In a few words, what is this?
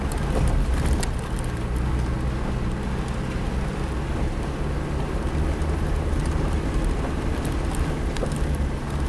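car engine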